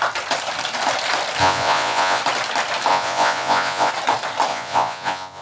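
Audience applauding, a dense patter of many hands clapping that fades out near the end.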